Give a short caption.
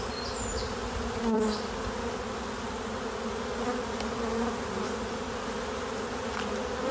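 A mass of honeybees buzzing in a steady hum as they are brushed off the front of a nucleus hive into the hive below.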